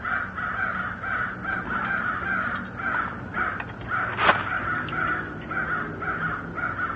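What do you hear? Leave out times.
Crows cawing over and over in a busy chorus, harassing something in the trees.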